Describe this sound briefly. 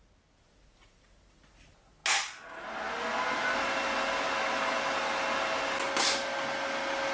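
Stick (MMA) welding arc from a Topshak ZX7 250A inverter welder.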